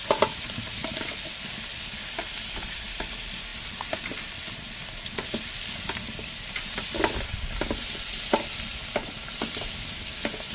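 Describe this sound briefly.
Diced sheep tail fat sizzling as it renders in a large aluminium pan, stirred with a wooden spatula that scrapes and knocks against the pan.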